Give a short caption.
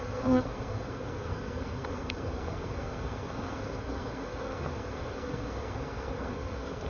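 Steady hum of a honey bee colony, European dark bees, buzzing over an opened hive. A few sharp clicks and knocks come from the metal hive tool prying against the wooden frames.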